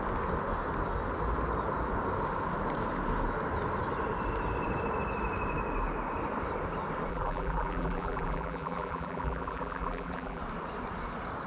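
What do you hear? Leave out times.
Steady outdoor background noise at the waterside.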